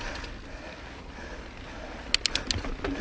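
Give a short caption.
Mountain bike rolling over a rocky trail.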